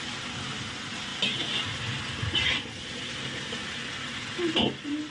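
Hakka noodles and shredded vegetables frying in a wok with a steady sizzle, stirred and tossed with a utensil that scrapes and knocks against the pan several times, loudest just before four and a half seconds in.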